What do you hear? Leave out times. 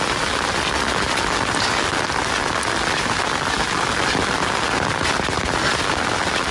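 Heavy rain falling steadily.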